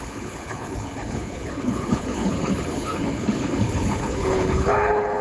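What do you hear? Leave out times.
Steam-hauled train running, heard from on board as a steady rumble.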